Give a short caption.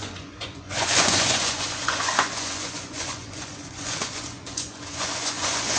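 Plastic vacuum cleaner attachments being handled and fitted, with rustling plastic packaging and plastic parts knocking on a tiled floor, coming in irregular bursts.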